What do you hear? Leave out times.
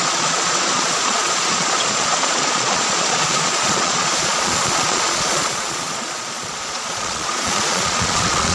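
Shallow river water rushing steadily over rocks and small rapids.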